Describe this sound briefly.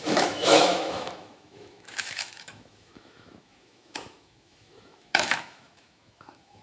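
Stainless steel pots and lids being handled on a table.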